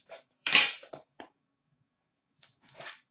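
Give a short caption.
Cellophane shrink wrap crinkling and tearing in short crackles as it is cut and peeled off a sealed hockey card box, with clicks from the box being opened and handled.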